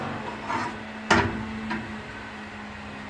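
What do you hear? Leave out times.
Electric heat gun running with a steady hum and blowing hiss as it heats thin PVC electrical conduit to soften it for bending.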